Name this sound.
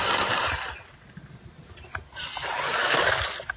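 RC truck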